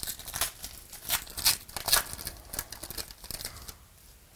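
Foil trading-card pack wrapper being torn open and crinkled: a run of quick, crackly rips that dies away about four seconds in.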